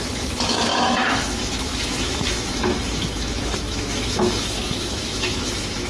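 Spatula stirring thick potato curry in a nonstick kadai over a faint simmer. A louder scrape comes about half a second in, then a few light taps of the spatula against the pan.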